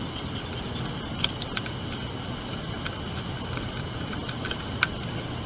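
A few faint, scattered clicks and ticks as a small precision screwdriver drives M3 screws into the robot arm's base plate, over a steady faint hum.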